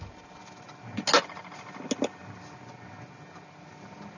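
One sharp click a little over a second in and two faint ticks about a second later, from a spoon and croissants being handled while the croissants are filled with spread.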